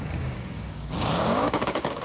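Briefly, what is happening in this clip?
Audi RS6 Performance's twin-turbo V8 exhaust, loud, revving and accelerating in several passes, its pitch rising each time.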